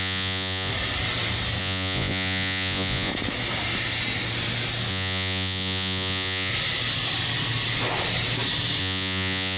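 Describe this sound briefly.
Steady hiss with a low hum underneath.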